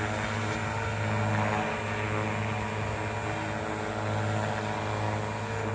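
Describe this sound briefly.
JR Forza 450 electric RC helicopter hovering: a steady drone of rotor blades and motor whine that swells a little and eases back as it turns.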